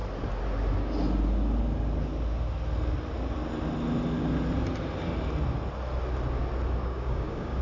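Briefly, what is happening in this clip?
City road traffic heard from among moving cars and a bus: a steady, low, heavy rumble of engines and tyres.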